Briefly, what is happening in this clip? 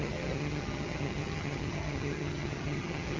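Steady store ambience: a low, even rumble of background noise with faint, indistinct voices.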